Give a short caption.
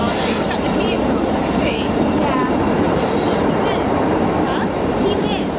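BR Class 33 diesel locomotive's Sulzer eight-cylinder engine running as it hauls a rake of coaches slowly past, the coaches' wheels rolling over the rails, a steady sound throughout.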